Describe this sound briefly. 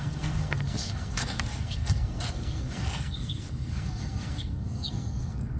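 Outdoor walking ambience: steady low rumble of wind on the microphone, light clicks of footsteps, and a few short, faint bird chirps.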